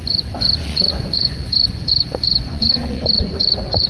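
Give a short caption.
Cricket chirping.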